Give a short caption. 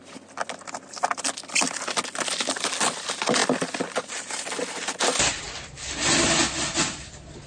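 Plastic shrink wrap being torn and peeled off a cardboard keyboard box: irregular crinkling and rustling with scattered sharp crackles.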